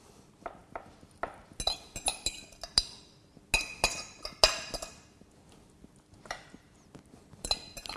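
Metal spoon scraping and clinking against a ceramic plate as marinade is spooned out of it, in short runs of clicks with quiet gaps between.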